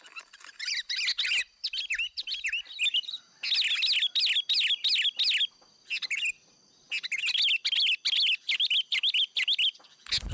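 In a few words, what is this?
bulbul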